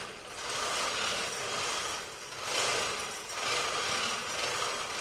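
Chain hoists on overhead gantry cranes rattling and ratcheting as they move a heavy suspended load, the clatter swelling and fading in uneven surges about once a second.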